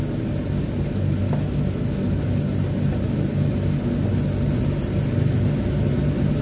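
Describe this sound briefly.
Heavy rain heard from indoors through a window pane: a steady, muffled rumble with a few faint ticks of drops.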